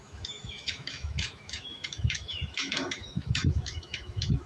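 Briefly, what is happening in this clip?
Small screwdriver clicking and scraping in the screw terminal of a plastic modular switch plate as a wire is fastened.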